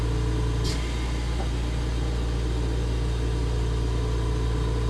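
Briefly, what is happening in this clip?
A steady low hum runs throughout.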